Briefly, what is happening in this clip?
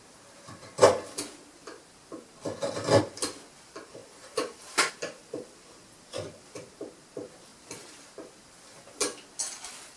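Carving chisel paring very hard zelkova (keyaki) wood by hand: a run of irregular short cutting clicks and scrapes, with a few louder knocks.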